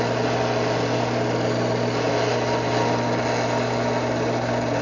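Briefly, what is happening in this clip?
Small electric power tool running steadily with a motor hum under an abrasive hiss, grinding or sanding parts of an old hand plane.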